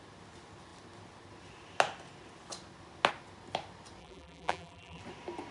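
Five faint, sharp clicks at uneven intervals, with a faint steady hum coming in near the end.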